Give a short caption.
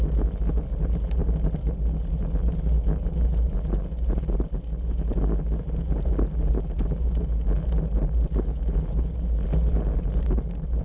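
Wind buffeting the microphone of a bike-mounted camera over the steady crunch of bicycle tyres on a gravel road, with many small rattles and clicks from the bike shaking over the loose stones.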